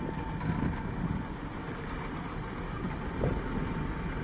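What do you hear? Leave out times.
ST44 (Soviet M62-type) diesel locomotives hauling a freight train slowly past, their two-stroke diesel engines running over a low rumble of wheels on the rails.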